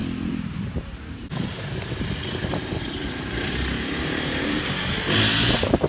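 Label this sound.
vehicle engine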